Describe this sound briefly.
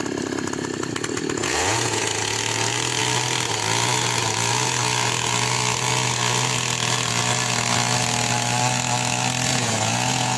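Oshima 2PS earth auger's two-stroke petrol engine running at high revs while the auger bores into soil, its pitch dipping and rising as the load changes.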